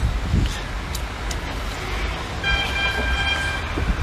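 Steady low rumble of wind on the microphone, with a horn sounding one steady tone for about a second near the end.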